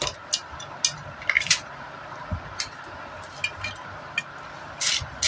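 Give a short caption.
Irregular metallic clicks and clinks as pliers, a small lever spring and the lever set are worked against the cast metal tappet cover of an L28 diesel engine, the spring being fitted so it holds the lever down.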